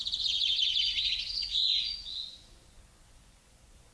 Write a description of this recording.
Binaural recording of a greenfinch and redstart singing with a rooster in distance. Recorded with Soundman OKM on Sony PCM D100